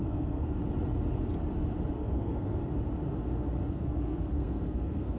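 Steady low rumble of a car driving on a road: engine and tyre noise from a Toyota Hilux.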